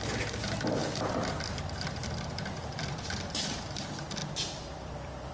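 A small fuel pump runs with a steady hum, drawing a diesel-and-water mix up a hose through a water-separating diesel filter. Scraping and sloshing come from a rod stirring the mix in a plastic bottle.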